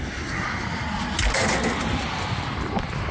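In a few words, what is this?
outdoor ambience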